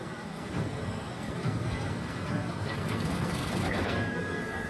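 Dorayaki sandwiching machine running on a production line: a steady mechanical hum of conveyors, with a clack from the mechanism roughly every second and a thin high whine near the end.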